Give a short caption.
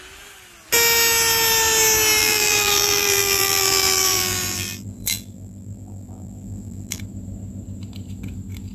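Small handheld electric power tool motor whining at high speed, its pitch sagging slowly as it is pressed into the work and jumping back up when the load comes off.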